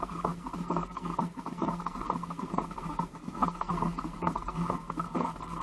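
Fishing reel being cranked: a fast, continuous run of small clicks, with a low hum that comes and goes.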